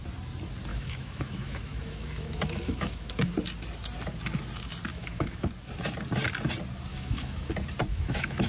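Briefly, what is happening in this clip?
Cleaver slicing a red bell pepper into strips on a wooden cutting board.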